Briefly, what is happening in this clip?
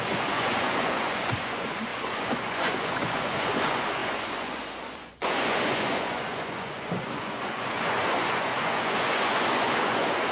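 Sea waves washing with wind, a steady rush that swells and eases slowly.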